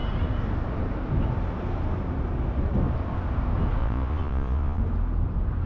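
Steady road traffic noise from cars running along a busy city street.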